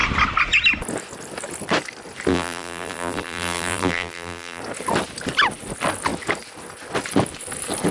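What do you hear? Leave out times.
A flock of 26-day-old broiler chickens cheeping and clucking, with many short calls overlapping.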